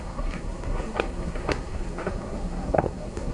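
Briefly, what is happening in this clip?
Close-miked chewing and biting of soft cheese and spinach ravioli in tomato sauce: wet mouth sounds with many small smacks and clicks throughout.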